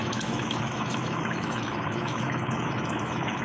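Chicken curry simmering in a large steel pot: a steady bubbling hiss with faint small pops, the chicken nearly cooked.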